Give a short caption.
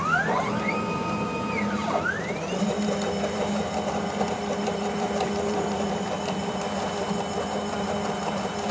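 Automatic wire harness tape-wrapping machine running.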